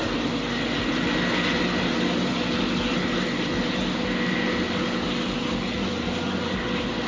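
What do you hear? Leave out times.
Steady turbine whine of an HH-60G Pave Hawk helicopter running on the ground during start-up, with its rotors beginning to turn.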